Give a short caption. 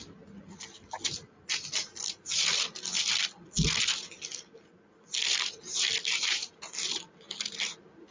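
Bible pages being leafed through: a quick, irregular run of short papery rustles.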